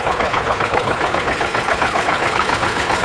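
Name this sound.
tractor engine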